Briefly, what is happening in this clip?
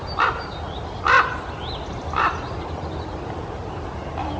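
Common raven calling.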